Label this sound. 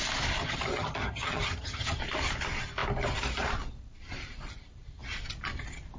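paper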